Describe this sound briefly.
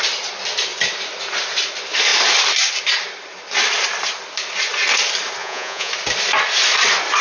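Knife cutting partly frozen chicken and the pieces dropping into a ceramic slow-cooker crock: irregular light clicks, scrapes and knocks, a few of them louder.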